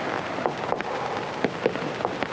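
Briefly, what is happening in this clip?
Slow footsteps of a small group walking on a hard floor.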